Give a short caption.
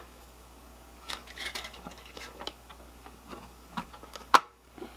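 Scattered clicks and rustling as server memory modules (16 GB DIMMs) are handled out of an anti-static bag and pushed into the memory slots, with a few sharper clicks as modules snap into place.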